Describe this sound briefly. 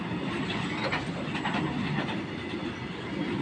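Freight train of open-top steel box wagons rolling past close by: a steady rumble of wheels on rail.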